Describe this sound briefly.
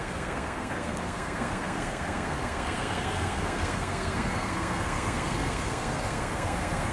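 Steady low rumbling background noise, growing slowly a little louder, with no distinct events.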